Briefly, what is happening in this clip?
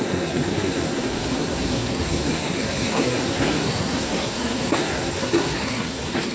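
R68-series subway train pulling into an elevated station, its steady rumble broken by sharp wheel clacks over rail joints.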